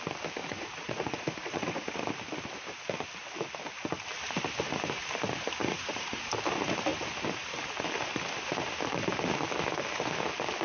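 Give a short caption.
Steady rain falling on forest foliage and a muddy, waterlogged dirt path, a continuous hiss dotted with many close drop ticks.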